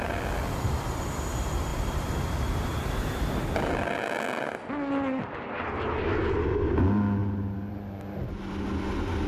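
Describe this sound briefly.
F/A-18 Hornet jet engines running loud in flight, heard in several short clips that change abruptly.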